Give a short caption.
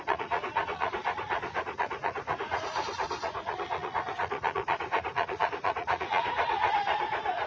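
Bhotiya dog with a bloodied muzzle panting quickly and steadily.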